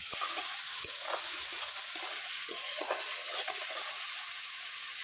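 Small shrimp sizzling as they fry in hot mustard oil in a metal kadai, with a steady hiss and irregular scrapes and clinks of a metal spatula stirring them against the pan.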